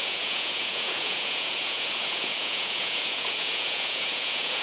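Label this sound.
insects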